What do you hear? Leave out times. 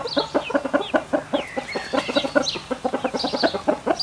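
Young gamefowl chickens peeping steadily with high, short calls.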